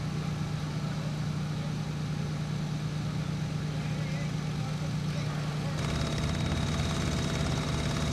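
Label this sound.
fire engine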